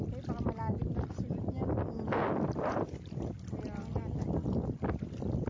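Wind buffeting the microphone and water sloshing around legs wading through shallow sea water, with a louder splash about two and a half seconds in.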